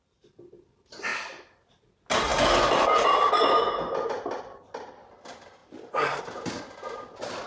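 A barbell bench-press set on a home weight bench: sharp breaths of effort and knocks of the bar and bench. The loudest is a sudden burst about two seconds in that rings on and fades over a second or so, with a cluster of shorter knocks near the end as the bar is racked.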